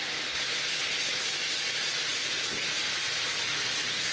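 A steady, even hiss with no rhythm.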